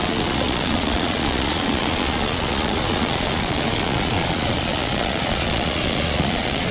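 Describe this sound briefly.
Twin waterfall pouring into a rock pool: a steady rush of falling and splashing water.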